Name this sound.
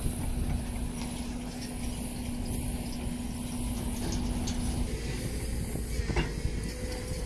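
heavy machinery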